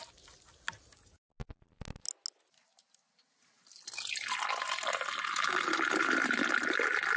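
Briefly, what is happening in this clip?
Tea poured from above into two small glasses, one after the other.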